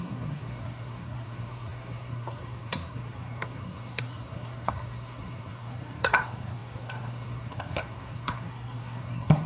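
Scattered clinks and knocks of cookware being handled, a pot and a wok with a wooden spatula, ending in a heavier double knock, over a steady low hum.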